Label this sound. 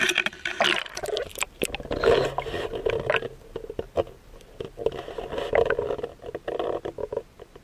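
water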